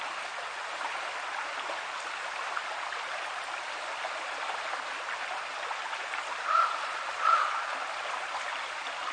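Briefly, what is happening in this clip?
Steady rushing of a shallow, rocky river.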